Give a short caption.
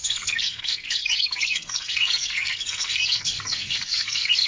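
Dense chorus of small songbirds chirping and trilling rapidly, many calls overlapping without a break. It is a mixed 'noisy birds' lure recording of the kind played to draw wild birds in.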